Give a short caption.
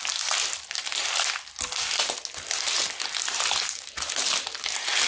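Hands kneading, squeezing and stretching crunchy slime packed with small foam beads: a dense, irregular run of crackles and pops as the beads are crushed in the slime.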